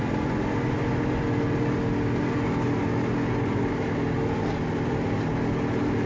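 Aktiv Snow Trac ST-4 snowcat running flat out, heard from inside the cab as a loud, steady engine note with an even pitch.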